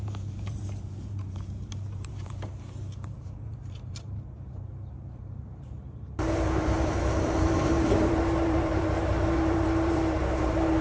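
Steady low mechanical hum like an idling engine. About six seconds in it cuts suddenly to a louder hum with a steady mid-pitched drone.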